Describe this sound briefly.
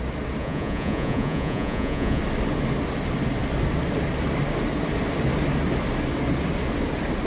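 Jeep Wrangler driving slowly through a brick-lined railway tunnel: its engine running steadily, with tyre noise over the wet, puddled floor.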